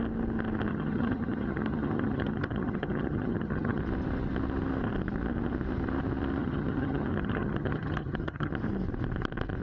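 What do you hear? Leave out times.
Polaris RZR side-by-side's engine running under way, its pitch rising and falling with the throttle over a steady driving rumble.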